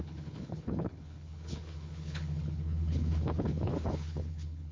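A ship's engines drone in a steady low hum, with wind buffeting the microphone in gusts now and then.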